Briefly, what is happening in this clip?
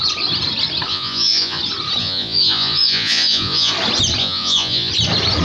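Many newly hatched chicken chicks peeping without pause, a dense chorus of short high peeps, with a few sharp knocks now and then.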